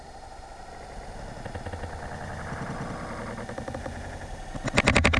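Underwater fish call rattled to draw fish in: a fast run of sharp clicks, about a dozen a second, faint at first and loud in the last second.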